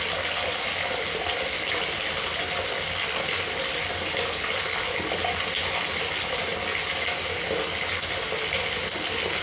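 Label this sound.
bathtub filling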